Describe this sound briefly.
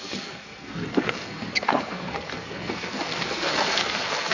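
Water lapping and splashing against a kayak's hull, with wind on the microphone.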